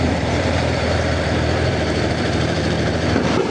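Tank diesel engines running close by, a steady low engine note with clanking and rumble.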